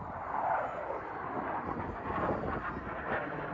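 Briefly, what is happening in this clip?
Engines of a four-ship aerobatic jet formation climbing overhead: a loud, steady jet rush.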